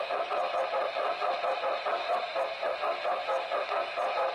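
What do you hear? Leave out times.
HO-scale model steam locomotive running along the track, heard from a camera riding on the train: a steady mechanical whir with a fast, fine rattle of wheels and gears.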